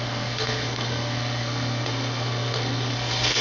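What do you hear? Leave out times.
Steady low electrical hum of a booting Dell Dimension E521 desktop computer.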